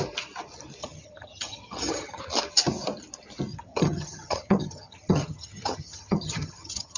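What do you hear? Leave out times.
Close-up eating sounds of two people eating rice and chicken curry with their fingers: wet squelching as rice is mixed with gravy on paper plates, with chewing and mouth sounds, made of many short irregular clicks and smacks.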